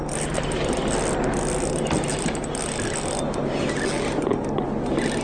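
Spinning reel being cranked to retrieve a lure, its gears whirring with a ratcheting texture and a few sharp clicks.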